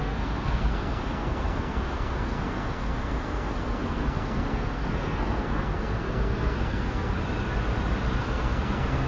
Antwerpen, Belgium - Late afternoon traffic
Traffic on the Frankrijklei; everyone heading home after work.